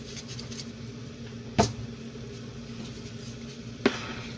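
Two sharp knocks of a wooden spatula against a pan of sauce, about two seconds apart, over a steady low hum.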